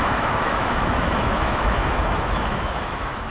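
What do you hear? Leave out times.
British steam-hauled train passing at speed, loud and continuous.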